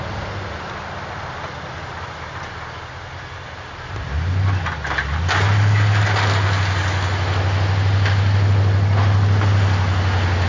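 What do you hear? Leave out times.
Duramax diesel engine of a Chevy Silverado 2500HD pickup running under load while the truck pushes snow with a V-plow.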